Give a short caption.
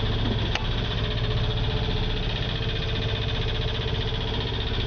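A yacht's engine running steadily with a constant hum and vibration.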